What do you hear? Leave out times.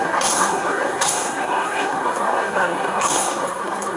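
Body-worn camera microphone rustling and knocking as its wearer hurries along.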